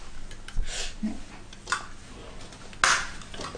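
A few short knocks and clicks of small objects being handled on a tabletop, the loudest a knock a little under a second in, with a brief rustle just after three seconds.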